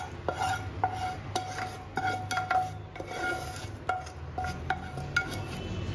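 Wooden spoon scraping and knocking roasted vermicelli out of a non-stick frying pan into a pot of milk: repeated irregular knocks, each making the metal pan ring briefly, over a low steady hum.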